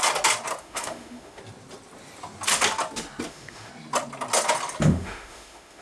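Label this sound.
keyboard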